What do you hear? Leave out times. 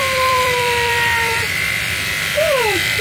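Cordless electric pet clipper running against fur.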